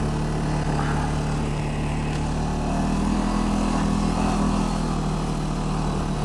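ATV engine running steadily while riding, a constant drone that holds roughly the same pitch throughout.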